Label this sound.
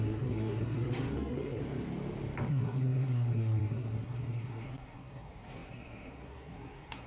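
rumble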